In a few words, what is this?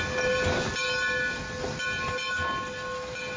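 steam locomotive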